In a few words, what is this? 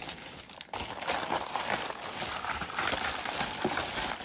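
plastic bag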